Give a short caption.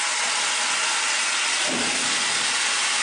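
Steam locomotive No. 461 getting under way: a loud constant hiss of escaping steam.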